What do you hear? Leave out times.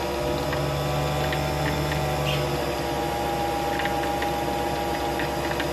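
Singer MX60 sewing machine's motor running under the foot pedal to drive the bobbin winder, a steady mechanical whine as the bobbin spins and fills with thread.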